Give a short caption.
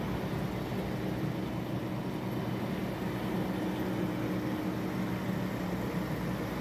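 Claas Lexion 560 combine harvester's diesel engine running steadily, heard up close beside the machine.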